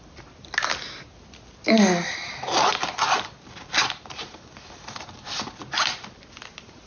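Handling noise from Posca paint markers being picked out of their case: a run of rustling and clattering, with a brief falling squeak about one and a half seconds in and a few sharp clicks near the end as a marker is handled.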